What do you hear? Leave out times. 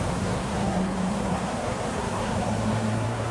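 Steady rushing of a pond fountain's spray, with a low engine hum that shifts slightly in pitch over it.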